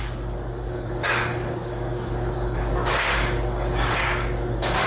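Spoonfuls of olive oil going into a hot pot of flour-coated beef cubes, heard as four short hissing bursts over a steady low hum.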